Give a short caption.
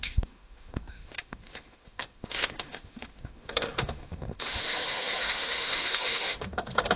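Rapid metallic clicking and clattering of tools and wheel nuts.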